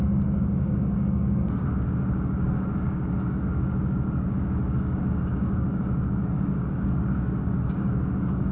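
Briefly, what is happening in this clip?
Diesel train running along the line, a steady engine hum with rumbling running noise.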